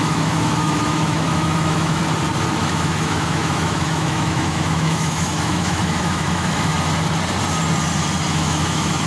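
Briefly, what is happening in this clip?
Maxxi Bimo 102 rice combine harvester running steadily under load as it cuts and threshes standing rice, its engine hum and machinery noise continuous.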